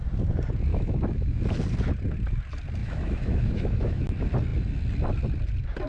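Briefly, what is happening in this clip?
Wind buffeting the microphone while riding a mountain bike on a dirt trail, with frequent short rattles and knocks from the bike over rough ground.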